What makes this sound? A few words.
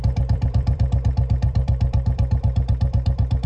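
motorcycle exhaust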